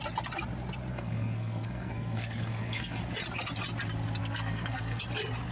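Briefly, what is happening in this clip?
Bobcat 331 mini excavator's diesel engine running steadily while the machine tracks over broken concrete.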